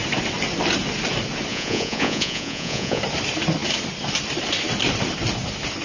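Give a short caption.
Goats feeding on fresh Napier grass and leafy forage hung up in the pen: scattered sharp snaps and rustles of stalks and leaves as they pull at it.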